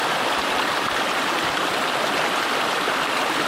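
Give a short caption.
Shallow stream running over rocks.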